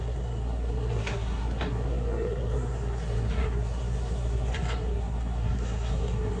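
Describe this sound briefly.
Kubota KH-60 mini excavator's diesel engine running steadily under load, with a hydraulic whine that swells and fades as the controls are worked, and occasional knocks from the machine at work.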